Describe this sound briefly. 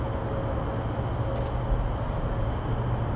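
Steady high-pitched insect chorus in dense vegetation, several shrill tones held at once, over a low rumble.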